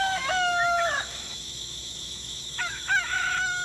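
A rooster crowing twice: the first crow is already underway and ends about a second in, the second starts about three seconds in.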